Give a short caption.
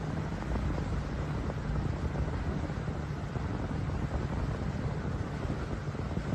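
A motorboat's engine running steadily at speed, with a steady low drone, under heavy wind buffeting on the microphone and the rushing of the boat's wake.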